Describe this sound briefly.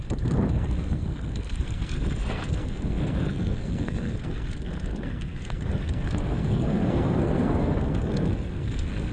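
Cube Stereo 150 mountain bike's tyres rolling fast over dry dirt and loose rock on a descent, with frequent small knocks and rattles from the bike, under heavy wind buffeting on the action camera's microphone that swells and eases with speed.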